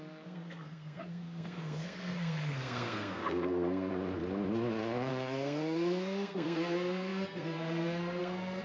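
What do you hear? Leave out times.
Rally car engines at high revs, the pitch climbing and stepping down at each gear change.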